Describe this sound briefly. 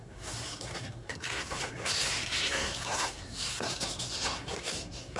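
Pages of a paperback colouring book being turned by hand: soft paper rustling with a few light taps and flicks.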